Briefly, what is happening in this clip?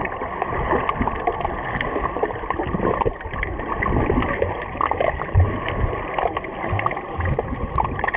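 Water gurgling and sloshing, dull-sounding.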